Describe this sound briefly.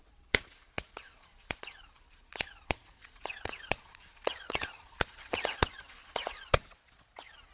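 12-gauge shotgun fire: many sharp shots of varying loudness across the field, some faint and distant.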